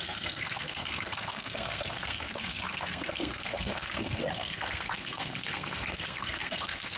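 Sardines softly sizzling and crackling over the coals of a Weber charcoal kettle grill, with many small pops. There is a brief low thump just after the start.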